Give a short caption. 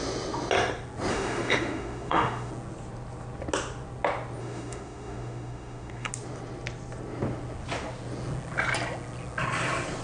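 Glass and ceramic jars clinking and knocking as they are handled and set down on a plastic kitchen scale, with a few sharp knocks among quieter handling. Water is poured and dripping into a jar.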